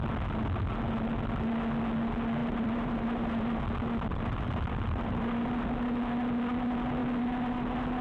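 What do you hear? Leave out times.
Alternator-motor e-bike on the move: steady rush of wind and road noise.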